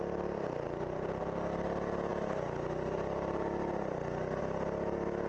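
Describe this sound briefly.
Pressure washer engine running under load while the wand sprays.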